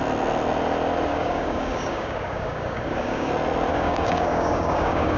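Motorcycle engine running steadily at cruising speed, with wind and road noise on the microphone; it grows a little louder near the end.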